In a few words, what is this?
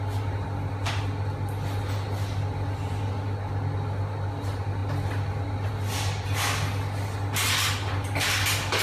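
handling noise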